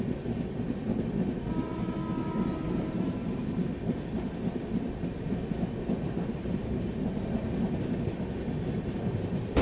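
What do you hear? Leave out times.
Indian Railways express train running along the track, a steady rumble and rattle of coaches and wheels.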